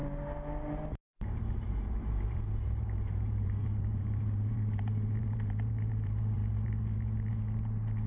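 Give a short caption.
Nissan 370Z's 3.7-litre V6 through a Fast Intentions catback exhaust with test pipes (catalytic converters removed), heard from inside the cabin.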